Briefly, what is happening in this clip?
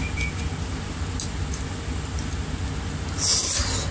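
Eating noises at a table.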